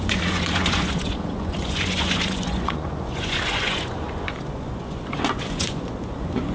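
Water poured from a plastic bucket onto loose soil, splashing and trickling in surges for about four seconds. Near the end there are a couple of short, sharp clicks.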